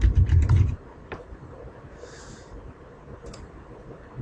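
Typing on a computer keyboard, a quick run of keystrokes in the first second, followed by two single clicks.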